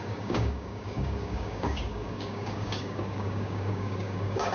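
A cooking spoon knocking and scraping against pots on a stovetop, a few separate clinks, over a steady low hum.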